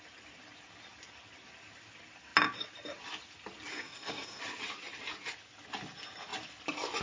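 Steel spoon stirring dried fenugreek leaves into masala frying in oil in a metal kadai, with a light sizzle. About two and a half seconds in the spoon strikes the pan with a sharp clink, and irregular scraping and clinks follow.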